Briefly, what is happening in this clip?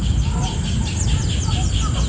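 Outdoor evening ambience: birds chirping and calling again and again over a low, steady rumble.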